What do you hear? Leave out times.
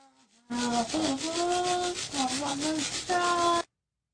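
Toothbrush scrubbing in a fast, even rasping rhythm, with a pitched humming tone that steps between a few notes over it. A fainter steady hum comes first.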